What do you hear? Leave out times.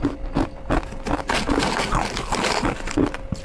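Crunching and chewing of mouthfuls of shaved frost ice: a dense, irregular run of crisp crunches.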